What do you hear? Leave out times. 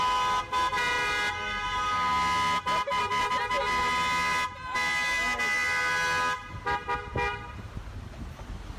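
Several car horns honking together in long blasts with short breaks.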